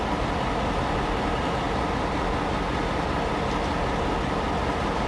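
Steady, low machine noise running without a break.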